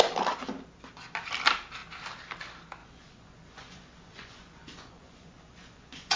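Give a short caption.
Tableware clinking and knocking as dishes and a metal saucepan are set out on a wooden table.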